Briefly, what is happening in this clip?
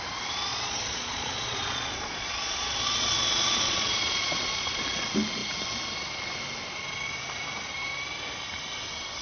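Esky Honeybee CP2 electric RC helicopter spinning up.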